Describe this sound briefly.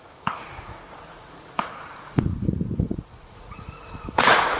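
Shotguns firing on a driven shoot.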